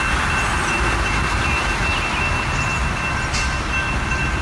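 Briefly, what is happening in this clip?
Low rumble of an approaching Amtrak train led by GE P42DC diesel locomotives, still some way off.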